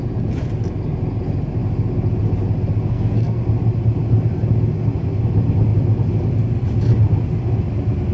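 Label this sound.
bus engine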